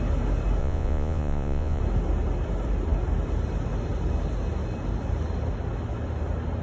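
V/Line N class diesel-electric locomotive running as it pulls away: a steady low engine rumble that eases off slightly as it draws off. No horn sounds.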